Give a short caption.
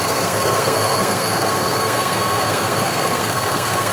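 Chevrolet Silverado 1500 engine idling steadily, warmed up after a drive, with a faint steady whine over the running.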